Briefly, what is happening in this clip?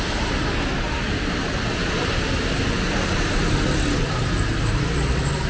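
City street traffic.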